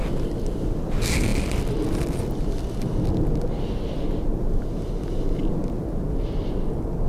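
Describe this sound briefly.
Wind buffeting an outdoor microphone: a steady low rumble.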